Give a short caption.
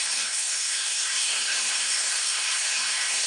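Handheld angle grinder grinding steel tubing, running steadily under load with a continuous hissing grind that never lets up.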